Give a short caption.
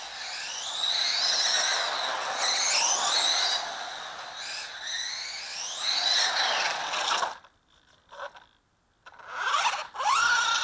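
Small radio-controlled buggy driving in bursts on tarmac: its motor whines up in pitch again and again as it accelerates, over a rushing of tyres.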